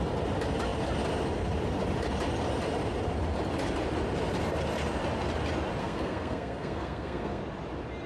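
New York City subway train running past on the track, its wheels clacking rapidly over rail joints with a heavy rumble. The clacking thins out about six seconds in and the sound fades as the train moves away.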